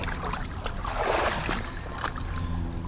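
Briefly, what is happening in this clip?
Footsteps and rustling as someone picks their way through plants and over rocks at the creek's edge.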